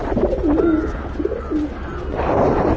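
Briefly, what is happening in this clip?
A flock of domestic pigeons cooing, many overlapping calls that rise and fall without pause. A few brief sharp noises cut through.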